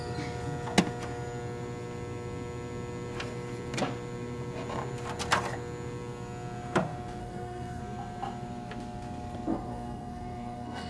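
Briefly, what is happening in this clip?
Steady electrical hum from surge-test equipment, made of several steady tones. A handful of sharp clicks and knocks come through it.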